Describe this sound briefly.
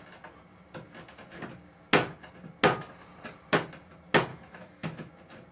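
Dried garlic chips being crushed with a hand tool: a run of sharp, irregular knocks.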